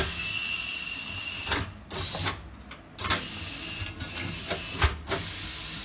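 Compressed air hissing in repeated bursts from a pneumatic tire changer working the clamps on a bare steel truck rim, broken by short pauses, with a sharp metallic clunk near the start and another about five seconds in.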